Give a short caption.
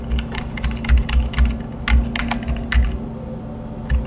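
Computer keyboard and mouse being worked.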